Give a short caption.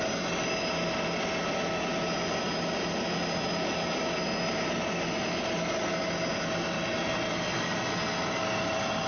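Light high-wing aircraft's engine and propeller droning steadily, heard from inside the cabin, with a steady whine over it.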